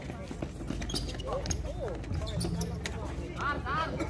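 A basketball being dribbled on a hard outdoor court, a few sharp bounces, with players' shouts and calls.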